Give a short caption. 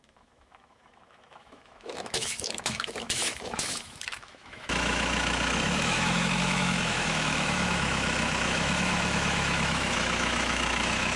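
Car engine idling steadily close by, with a low hum under a loud, even noise.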